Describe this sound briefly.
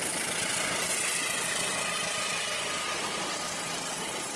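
Toy train running on its track, with train running sounds.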